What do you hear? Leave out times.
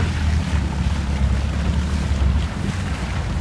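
Vehicle engine running at a steady low drone while its tyres churn and splash through wet, rutted mud, with wind buffeting the microphone.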